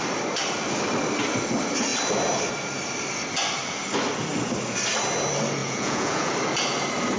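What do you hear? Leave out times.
Steel roof-tile roll forming machine running: a steady mechanical clatter from the roller stands and drive, broken by frequent, irregular sharp metallic clanks.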